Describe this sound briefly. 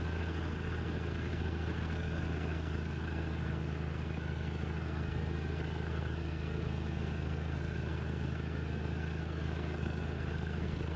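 GE 25-ton diesel locomotive engine running steadily with a low, even drone.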